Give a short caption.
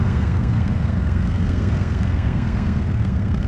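ATV engine running steadily at cruising speed, heard from the rider's seat, with the drone of other quads riding nearby.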